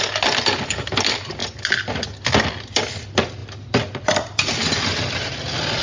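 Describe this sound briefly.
Metal kitchen tongs clacking and clinking as they grip toy plastic wheelie bins and knock them against a plastic tub, with irregular taps and scrapes of plastic on tile and paper rustling as the bins are tipped out.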